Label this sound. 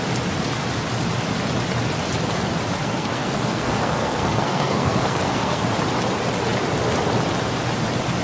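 hiss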